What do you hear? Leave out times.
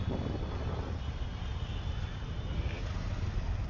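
Steady low rumble of road traffic heard from a moving vehicle, with engines and road noise.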